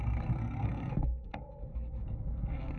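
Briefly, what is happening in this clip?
Mountain bike running fast down a dirt trail: wind buffeting the camera microphone over the rumble of knobby tyres on dirt, with frequent small knocks and rattles from the bike over bumps.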